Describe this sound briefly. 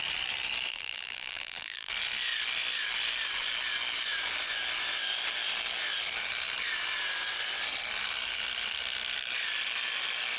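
Electric angle grinder with a 60-grit sanding disc running steadily while sanding down the edge of a sailboat's rudder blade.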